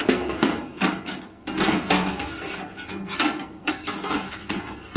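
Metal parts being handled inside a countertop electric oven: a run of irregular clanks and knocks, several a second at times, as racks or fittings are shifted and fitted into place.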